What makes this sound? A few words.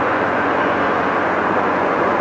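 diesel locomotive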